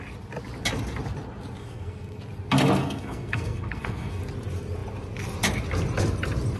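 Steel mould of a precast concrete wall-panel machine being handled: a few metallic knocks, with one loud bang about two and a half seconds in, over a low steady rumble.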